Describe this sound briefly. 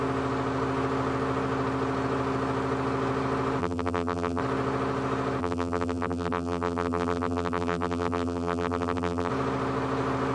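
New Flyer D40LF diesel transit bus engine idling steadily at a standstill, its pitch unchanging.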